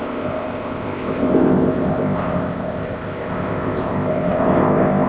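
Four-engine Airbus A340 jet airliner passing low overhead on approach. Its engine noise has a steady tone running through it and grows slowly louder.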